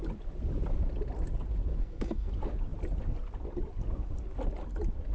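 Wind buffeting the microphone in a heavy low rumble, with choppy waves slapping and knocking irregularly against the aluminium boat hull.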